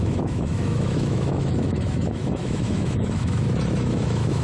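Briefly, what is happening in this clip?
Small motorcycles and scooters riding in a group at a steady pace with their engines running, and wind rushing over the microphone.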